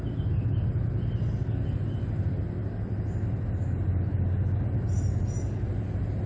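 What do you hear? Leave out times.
Diesel engines of a large river towboat pushing a loaded barge tow, heard as a steady low rumble with no change in pitch.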